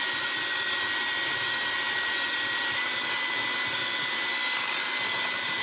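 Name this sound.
hand mixer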